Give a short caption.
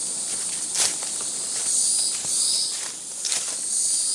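High-pitched insects calling in repeated short bursts from the forest undergrowth. Through them come irregular footsteps crunching on dry leaf litter, with brushing and snapping of twigs and vegetation.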